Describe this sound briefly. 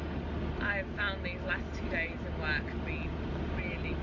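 Car cabin noise while driving: a steady low engine and road rumble, with a woman talking over it.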